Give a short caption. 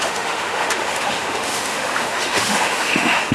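Shallow river water rushing over stones, with splashing from wading and a fish thrashing in the shallows, busiest in the first two-thirds.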